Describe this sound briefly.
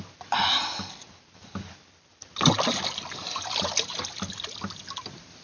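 Water splashing and dripping as a large fighting fish is hauled out of the sea over the side of a small boat.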